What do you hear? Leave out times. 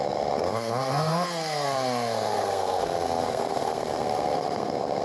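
Solo 616 VA two-stroke chainsaw running steadily at speed.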